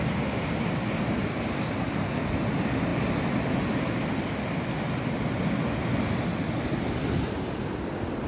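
Turbulent water rushing and churning through a concrete irrigation channel, a steady noisy rush that eases slightly near the end.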